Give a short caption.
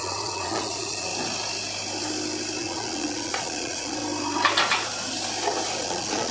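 JCB 3DX backhoe loader's diesel engine running under load with a steady low hum and a rushing hiss as its hydraulics work the loader arm.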